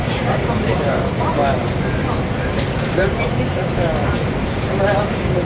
Departure to Heist-aan-Zee Lane 12 Gent Sint-Pieters - mens trein
ZOOM H2 recorded with 4 mics to 2 channels